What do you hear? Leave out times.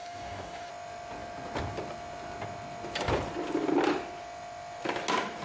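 Screwdriver work and plastic dashboard trim panels in a truck cab, clicking, knocking and scraping in irregular bursts as the dashboard is unscrewed and pulled apart.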